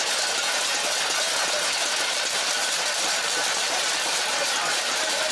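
A crowd beating empty stainless-steel plates with ladles and other metal utensils all at once: a loud, continuous metallic clatter. It is a hunger protest, empty plates banged to demand food aid.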